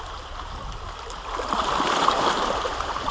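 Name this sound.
waves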